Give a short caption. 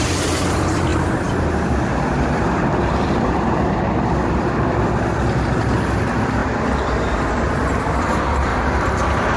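Outdoor city ambience: a steady hum of distant traffic.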